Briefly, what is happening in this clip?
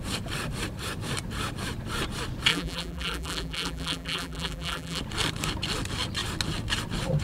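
A hand-held blade sawing back and forth through a tree branch.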